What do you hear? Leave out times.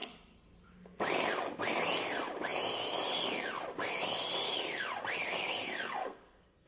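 A 250-watt Orpat electric vegetable chopper chopping green beans. A few light clicks as the top is pressed.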